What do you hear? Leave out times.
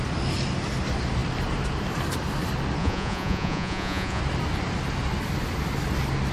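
Steady outdoor ambience of a crowded open plaza: a constant low hum and rumble under an even wash of noise, with faint crowd sounds.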